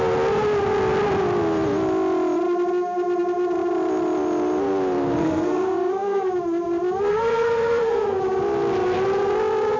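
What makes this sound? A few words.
quadcopter motors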